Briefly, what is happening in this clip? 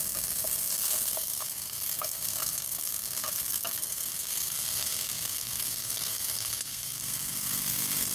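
Canned button mushrooms sizzling as they are stir-fried in a pan, with a spatula or spoon repeatedly clicking and scraping against the pan.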